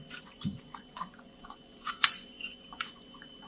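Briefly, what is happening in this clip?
Typing on a computer keyboard: bursts of quick key clicks over a steady low hum.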